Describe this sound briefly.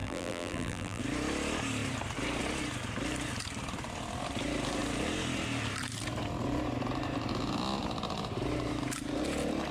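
Dirt bike engine running under the rider, its revs rising and falling as it rides along the trail.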